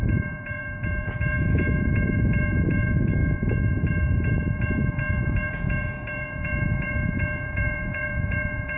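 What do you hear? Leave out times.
Level-crossing warning bell ringing steadily as a CN freight train runs past with a low rolling rumble.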